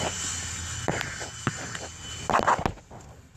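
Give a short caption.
Scattered sharp clicks and knocks from a prosthetic arm and its hook handling a seatbelt and its latch plate.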